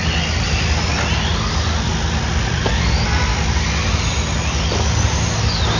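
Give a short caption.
Radio-controlled cars running, their electric motor whine rising and falling in pitch several times over a steady low rumble.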